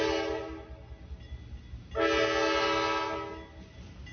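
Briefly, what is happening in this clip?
Locomotive air horn sounding a chord of several tones in the long, long, short, long pattern of the North American grade-crossing signal, over a low rumble.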